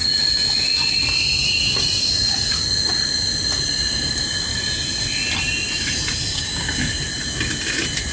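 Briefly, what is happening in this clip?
Forest insects droning steadily at a high pitch.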